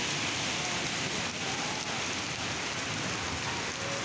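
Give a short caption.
Torrential rain pouring steadily onto a flooded street, a dense, even hiss.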